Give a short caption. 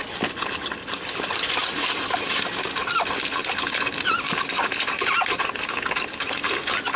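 A whelping dog licking her newborn puppy on newspaper: wet licking, paper rustling and small clicks.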